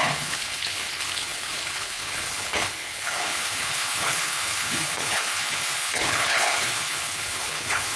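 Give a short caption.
Masala of onions, tomatoes and green chillies sizzling in an oiled frying pan while it is stirred with a metal spoon. The spoon scrapes and taps sharply against the pan about half a dozen times.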